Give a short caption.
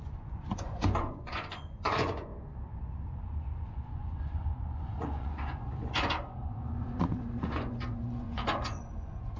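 Ratchet straps being unhooked and pulled off a plastic-wrapped load on a metal trailer deck: scattered clinks and knocks of the strap hooks and ratchets.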